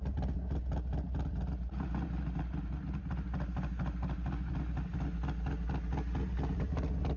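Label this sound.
motorcycle exhaust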